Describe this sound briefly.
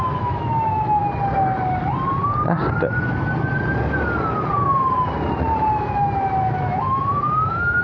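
Emergency vehicle siren wailing.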